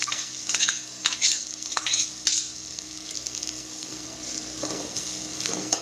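Sliced onions sizzling in hot oil in an aluminium kadai, with a steel spatula scraping and clinking against the pan as they are stirred, several strokes in the first couple of seconds and again near the end.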